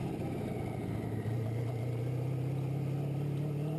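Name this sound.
car engine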